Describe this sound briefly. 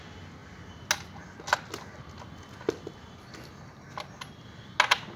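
Scattered metallic clicks and clinks of a chainsaw's T-handle socket wrench working on the guide-bar nuts of a Stihl MS 250 as they are tightened down.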